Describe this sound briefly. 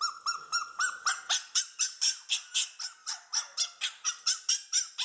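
Miniature pinscher crying.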